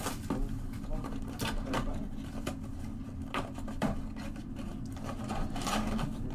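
A cardboard Topps Tribute hobby box being handled and opened by hand: light, scattered taps and clicks of cardboard and packaging, with one sharper knock about three and a half seconds in.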